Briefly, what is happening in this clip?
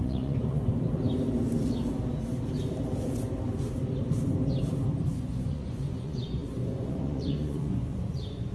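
Outdoor ambience.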